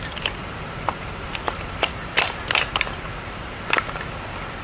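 A hatchet chopping kindling on the ground: a series of sharp, irregular knocks, the loudest two close together about two and a half seconds in.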